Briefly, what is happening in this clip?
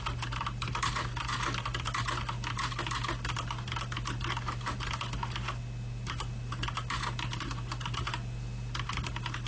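Fast touch-typing on a Cooler Master MasterKeys Pro L mechanical keyboard with Cherry MX Red linear switches and thin stock ABS keycaps: a dense, continuous clatter of keystrokes at about 65 words per minute, broken by a few brief pauses. A steady low hum lies underneath.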